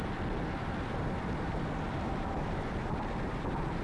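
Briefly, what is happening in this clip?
Steady rush of wind on the microphone and road noise from riding a bicycle at speed on a road with traffic.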